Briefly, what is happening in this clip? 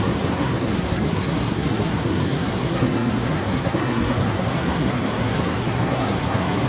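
Petrohué River rapids rushing: a loud, steady noise of white water.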